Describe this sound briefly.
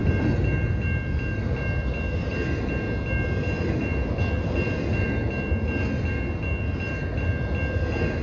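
Double-stack container train's well cars rolling past.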